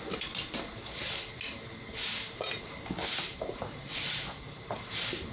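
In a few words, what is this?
hammer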